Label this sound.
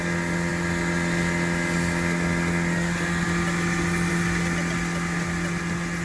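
outboard motor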